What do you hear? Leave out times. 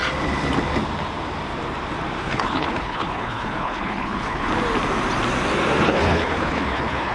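Cars driving past over a level crossing.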